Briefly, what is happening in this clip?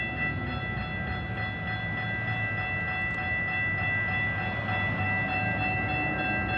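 Metra train approaching with its horn sounding a steady multi-note chord, held almost throughout, over a low rumble that slowly grows louder.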